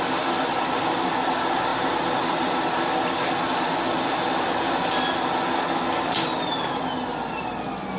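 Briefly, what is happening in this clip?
Suction vacuum motor running steadily.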